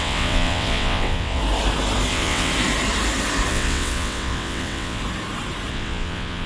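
Traffic on a wet street: a car's tyres hiss on the rain-soaked road, growing louder to a peak about two and a half seconds in and then fading, over a steady low rumble.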